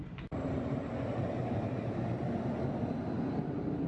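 A heavy film-crew camera vehicle, a truck towing a low trailer with an SUV and camera rigs on it, rolling past on the street: a steady loud rumble of engine and tyres. It starts abruptly about half a second in.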